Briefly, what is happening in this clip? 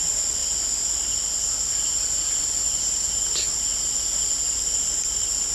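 A steady, continuous high-pitched drone of forest insects, unbroken throughout.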